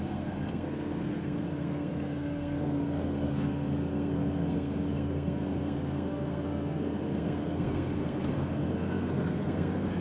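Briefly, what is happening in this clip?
Isuzu Citibus city bus running at speed, heard from inside the passenger cabin: a steady engine drone with road and rattle noise.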